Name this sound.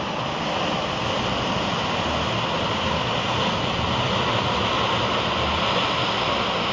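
waves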